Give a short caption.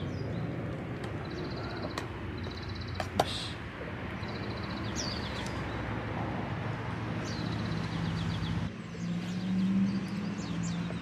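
Wild birds singing in the background.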